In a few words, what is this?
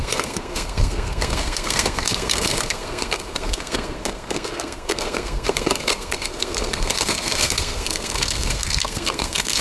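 keepnet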